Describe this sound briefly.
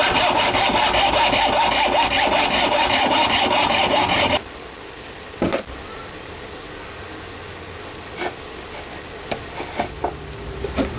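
Jeweller's piercing saw cutting through the sprue of a freshly cast silver pendant held on a wooden bench pin.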